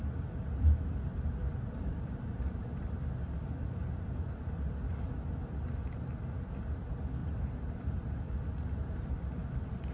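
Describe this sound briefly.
Tokaido Shinkansen train running, heard inside the passenger carriage.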